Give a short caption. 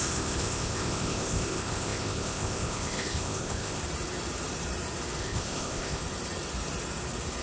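Crankshaft grinder running, a steady, even mechanical noise with no distinct tone or rhythm, as a crankshaft is set up and checked for runout before its journals are reground.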